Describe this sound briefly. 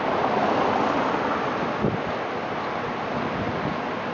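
Steady city street noise beside a stationary tram.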